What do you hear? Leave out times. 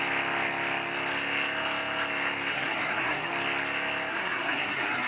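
Bajaj Pulsar 180's single-cylinder four-stroke engine running steadily at raised revs, about 4000 rpm, for a charging-system test with the lights on. The sound holds level and does not change.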